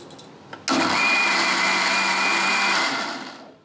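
Bajaj electric mixer grinder blending a yogurt mixture for lassi: a few light clicks as the jar is handled, then about a second in the motor starts suddenly and runs with a steady high whine for about two seconds before it is switched off and spins down.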